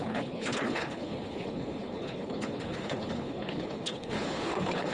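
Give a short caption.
Steady rushing noise of wind and surf, broken by scattered knocks and clatter of fishing rods and tackle being handled at a pickup truck's tailgate.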